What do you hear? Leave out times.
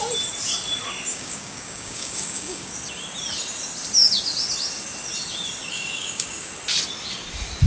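Small birds chirping repeatedly in short rising and falling calls.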